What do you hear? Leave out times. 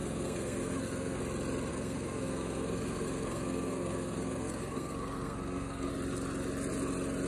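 Lawn-Boy 8237's two-stroke D-Series engine running steadily at a constant pitch while the self-propelled mower cuts and picks up grass and leaves into its rear bag.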